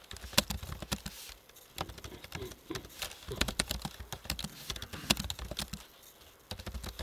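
Typing on a computer keyboard: irregular key clicks in quick runs with short pauses.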